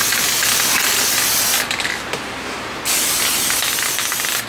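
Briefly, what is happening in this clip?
A handheld grinder with a sanding disc works an outboard propeller in repeated bursts.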